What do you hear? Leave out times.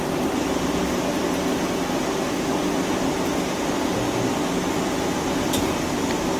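Hyundai Kia SKT-250MS CNC turning center running: a steady machine hum with a constant mid-pitched tone over a rushing noise.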